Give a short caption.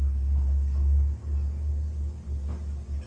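A low, steady rumble.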